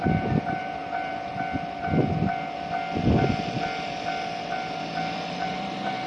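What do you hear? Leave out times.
Japanese level-crossing alarm bell ringing steadily in a rapid repeating pattern.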